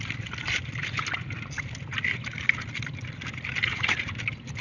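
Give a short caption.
Irregular wet splashes and slaps of caught tilapia being handled and strung on a cord in shallow water in the bottom of a wooden boat.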